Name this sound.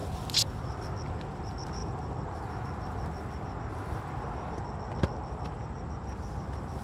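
insect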